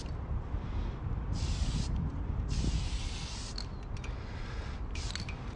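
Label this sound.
spray can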